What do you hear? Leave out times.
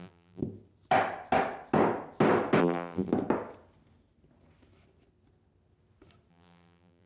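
A mallet striking wooden bench legs, driving their glued tenons down into the mortises of the seat.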